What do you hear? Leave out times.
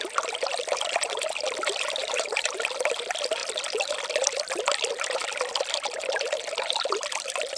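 Mountain valley stream flowing: a steady, unbroken babble of running water.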